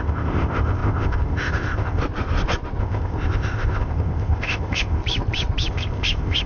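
Royal Enfield motorcycle's single-cylinder engine running at low speed over a rough, rocky dirt track, with scattered rattling knocks from the bumps. A quick run of sharp high ticks, about four a second, comes in over the last couple of seconds.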